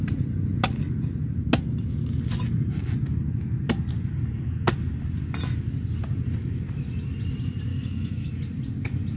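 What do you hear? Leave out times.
Machete chopping into the husk of a green coconut: about seven sharp chops at uneven intervals.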